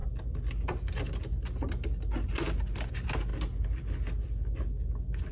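Paper banknotes rustling and crackling as a stack of bills is handled and slid into a clear plastic pouch of a ring-binder cash envelope, with many small clicks and taps and one sharper click about two and a half seconds in.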